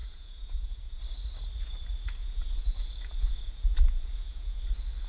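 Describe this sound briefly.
Crickets trilling steadily in two high, unbroken tones, over a low rumble.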